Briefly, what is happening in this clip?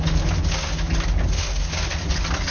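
Rally car engine heard from inside the cabin, driven hard at high revs on a gravel special stage, its pitch climbing and dropping again and again through gear changes and lifts for corners. Gravel noise from the tyres and underbody runs loudly beneath it.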